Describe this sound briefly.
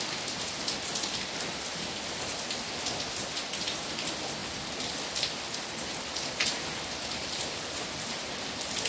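Steady rain falling on trees and wet ground: an even hiss with many single drops landing close by as sharp ticks.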